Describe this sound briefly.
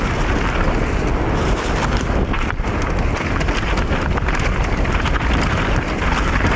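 Mountain bike riding down a rough, rocky trail: a steady rush of wind and tyre noise, with many small knocks and rattles from the bike over the rocks.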